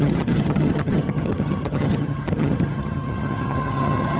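Aerial firework shells bursting in a rapid run of bangs and crackles that thins out and stops about two and a half seconds in, leaving a quieter stretch with a thin steady tone.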